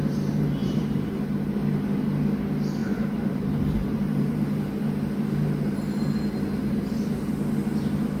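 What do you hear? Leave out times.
Steady low mechanical hum.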